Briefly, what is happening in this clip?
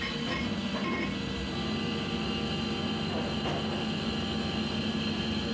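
Desktop laser engraver running while it engraves a wooden printing block: a steady whir from its blower fan and motors.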